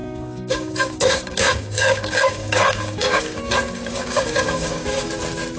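Dried small anchovies being stir-fried in oil in a hot pan: a wooden spatula scrapes and tosses them in quick, irregular strokes over a light sizzle, starting about half a second in.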